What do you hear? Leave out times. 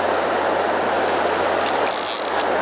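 Steady rushing of a wide river's current flowing past. A few faint short clicks come through it.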